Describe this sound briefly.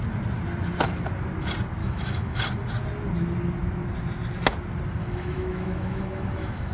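A small 1/18-scale RC rock crawler's brushed 370 motor and drivetrain whining faintly, the pitch rising and falling with throttle as it creeps over rocks. A few sharp clicks of tyres or chassis knocking on rock.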